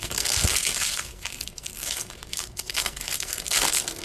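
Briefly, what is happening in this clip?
Foil wrappers of 2017-18 Donruss basketball card packs crinkling and rustling in quick, irregular bursts as the packs are handled and torn open.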